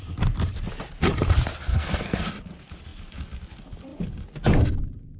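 A run of knocks and rustling, then two loud thumps about a second apart near the end, after which the sound cuts off.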